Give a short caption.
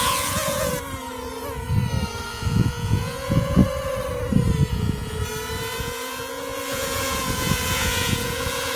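Quadcopter's electric motors and propellers whining as it spins up from the ground and flies.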